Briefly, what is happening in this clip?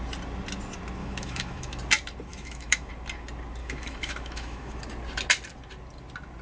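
Small clicks and taps of toy ambulances being handled and their doors worked, over a faint low hum.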